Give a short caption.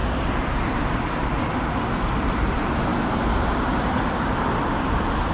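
Steady city street traffic noise.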